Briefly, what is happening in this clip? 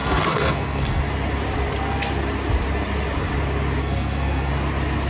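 A steady low mechanical hum.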